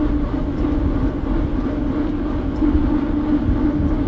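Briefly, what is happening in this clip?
Bicycle rolling along a paved path.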